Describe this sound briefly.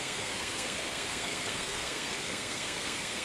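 Steady rain hiss during a thunderstorm.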